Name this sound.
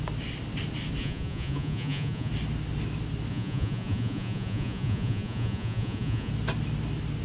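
paintbrush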